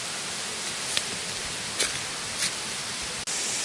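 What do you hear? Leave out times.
Steady rushing of waterfalls heard from a distance, with a few brief clicks.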